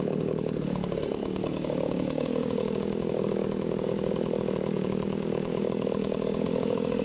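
Alpina A90 90cc two-stroke chainsaw running steadily, not cutting wood. Its pitch sags a little about half a second in, then holds steady.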